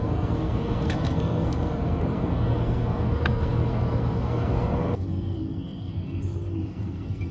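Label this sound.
trolling motor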